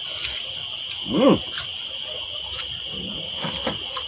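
Steady high-pitched chorus of crickets at night, with one short vocal sound rising and falling in pitch about one and a half seconds in, and fainter ones a couple of seconds later.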